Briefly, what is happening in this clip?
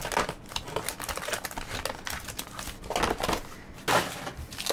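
Plastic wrapping and a foil trading card pack being handled and torn open: scattered crinkles, rustles and clicks.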